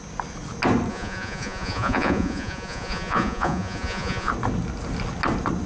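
Hand-cranked tennis-ball throwing machine: its crank wheel, sprocket and chain clacking and knocking irregularly, roughly once a second, as it carries tennis balls up in wire cups.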